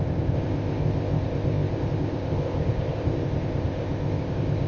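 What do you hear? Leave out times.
Kitchen fan running with a steady low hum and a few faint steady tones above it.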